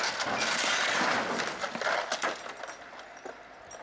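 A wrecked SUV falling from a crane truck's lift onto the truck's deck and tipping off onto the road: a long crunch and scrape of metal with several sharp knocks, dying down after about two and a half seconds.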